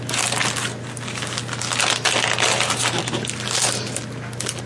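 Clear plastic zip-top bags and paper packets crinkling and rustling as they are handled, in uneven rustles throughout.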